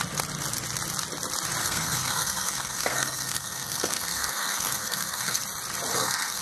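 Fish frying in oil on an iron tawa over a wood fire: a steady sizzling hiss.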